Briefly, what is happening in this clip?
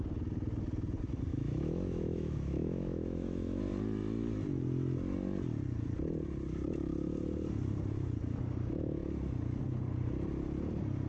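Yamaha off-road dirt bike's single-cylinder engine ridden hard on a trail, its revs rising and falling continuously with the throttle.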